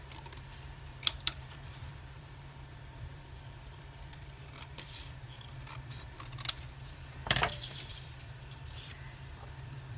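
Scissors cutting a strip of printed paper: a handful of separate sharp snips and clicks, the loudest about three-quarters of the way through.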